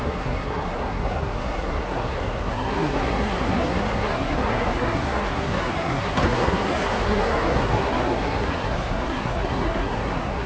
新湖漁港, Jinhu Township - On the bank
On the bank, Waves and tides
Zoom H2n MS+XY
福建省, Mainland - Taiwan Border, 3 November, 16:16